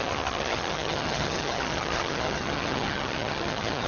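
Rough inlet surf breaking and spraying around a large cruiser's hull: a steady rush of water, with wind on the microphone.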